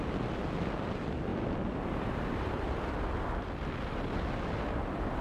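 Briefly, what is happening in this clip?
Steady, loud wind rushing over the camera's microphone as a skydiver glides under an open parachute canopy.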